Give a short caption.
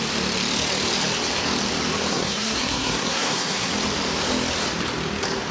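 Go-kart's Briggs & Stratton small engine running steadily at high revs as the kart circles the vertical wooden wall of the drome.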